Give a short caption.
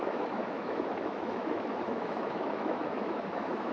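Shallow stream running steadily over bare rock and through a small cascade.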